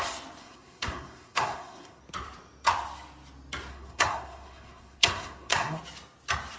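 Steel trowel pressed and dragged across lime-putty Venetian plaster to polish it: a run of about a dozen short scraping strokes, each a sharp rasp that fades quickly, in an uneven rhythm of one or two a second.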